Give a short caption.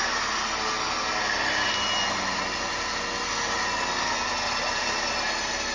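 Electric winch on a Jeep Rubicon's front bumper running steadily under load, reeling in its rope as the line takes up slack and pulls taut against a fallen tree.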